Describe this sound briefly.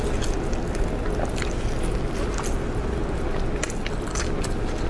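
Close-miked eating of pork tail: wet, sticky biting and chewing, with many short sharp smacks and clicks over a constant low hum.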